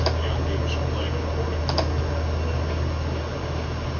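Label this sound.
computer mouse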